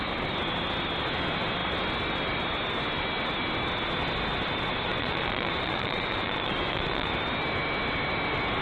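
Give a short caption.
A small multirotor drone's electric motors and propellers, heard through its onboard camera: a loud, steady whir with faint high whines that waver slightly in pitch as the craft hovers and climbs.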